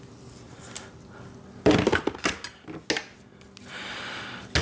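Welding cables and their metal clamps being handled and uncoiled, knocking and clattering against each other and the bench, with a cluster of loud knocks about two seconds in and another sharp knock near the end.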